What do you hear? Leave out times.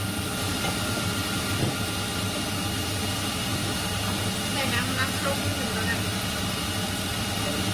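Chopped long beans, chillies and garlic sizzling in oil in a nonstick frying pan, with a wooden spatula stirring now and then, over a loud steady low mechanical hum.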